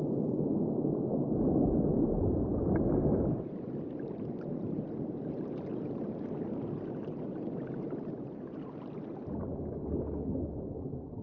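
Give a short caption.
Underwater ambience: a muffled, steady rush of water.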